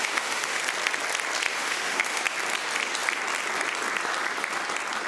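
Studio audience applauding steadily, a dense patter of many hands clapping that fades away near the end.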